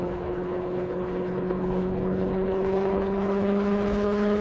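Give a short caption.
Honda CBR600RR's inline-four engine, breathing through an aftermarket Toce exhaust, running steadily under riding load. Its note rises and falls slowly with engine speed.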